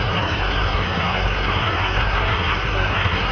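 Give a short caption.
Ford 6.0 Power Stroke V8 turbo-diesel idling steadily, a low even drone.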